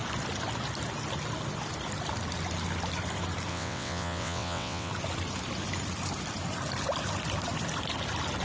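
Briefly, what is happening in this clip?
Shallow stream of water running over stones, a steady trickling rush, with a few brief clicks.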